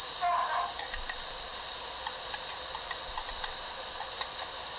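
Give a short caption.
Chopped onion and vegetables sizzling in a hot oil-and-flour roux in a cast-iron pot as they are stirred with a metal spoon; a steady hiss that grows a little louder after more vegetables go in.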